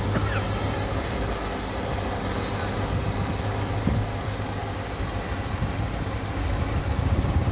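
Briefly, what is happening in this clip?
Combine harvester and small tractor engines running as they drive across a bridge.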